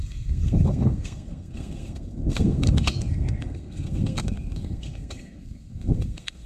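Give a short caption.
Wind gusting on the microphone, with birds chirping now and then.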